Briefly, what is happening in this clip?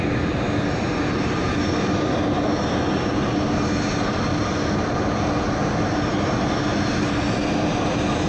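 Steady whine and rumble of jet airliners on the apron, with several held whining tones.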